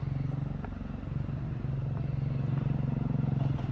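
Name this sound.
engine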